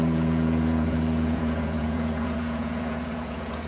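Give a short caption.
Shallow river water running and splashing around a wader's legs.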